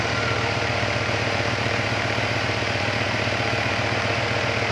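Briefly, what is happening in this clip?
Small plastic desk fan running steadily: a motor hum with blade whir.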